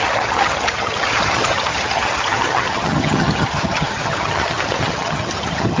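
Sea water lapping and washing steadily at the shoreline, with a low rumble joining in about halfway through.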